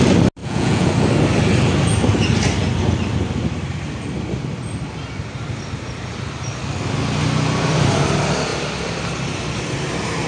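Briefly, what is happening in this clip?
Small motorcycle engine running while being ridden, its pitch rising and falling with the throttle.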